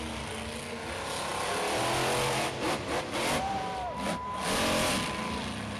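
Monster truck engine revving hard, loudest from about one and a half to four and a half seconds in.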